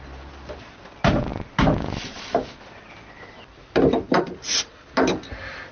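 Beer bottles being knocked against the VW T4 bus's metal bodywork to lever their caps off: about six separate sharp knocks and clacks, with a brief hiss about four and a half seconds in.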